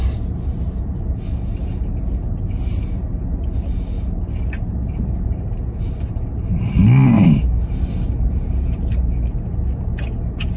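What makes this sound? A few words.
eating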